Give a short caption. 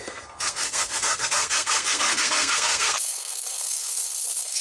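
Hands handling and rubbing a foam RC plane wing, with scattered light scuffs and rustles.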